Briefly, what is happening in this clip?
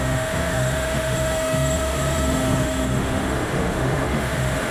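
E-flite 80 mm electric ducted fan F-16 heard from a wing-mounted camera in flight: the fan's steady whine under loud wind rush across the microphone.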